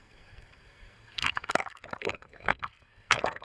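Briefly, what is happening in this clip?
Seawater lapping and splashing against a waterproof action camera held at the surface.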